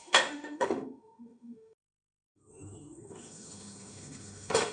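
A metal spoon knocks and scrapes against an aluminium kadai a few times while stirring chicken roast masala. After a sudden cut, a steady hiss comes from the gravy simmering in the pan, with one sharp clank near the end.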